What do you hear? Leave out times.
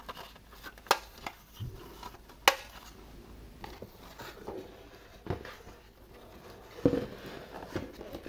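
Hard plastic toy dollhouse handled by hand: scattered clicks and knocks of plastic, with light rustling and crinkling between them.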